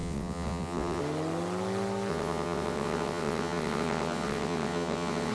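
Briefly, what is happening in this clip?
Powered parachute trike's engine and propeller idling steadily as the engine warms up.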